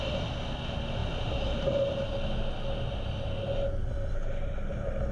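ATV engine running steadily under way, a constant drone with a steady whine over a low rumble. The brighter hiss above it drops away for the last couple of seconds.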